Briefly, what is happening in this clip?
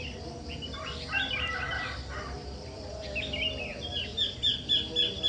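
Birds calling in the morning.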